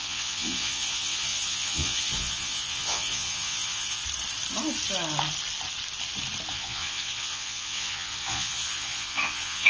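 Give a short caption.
Sliced vegetables sizzling in oil in a frying pan while sliced mushrooms are tipped in from a bowl.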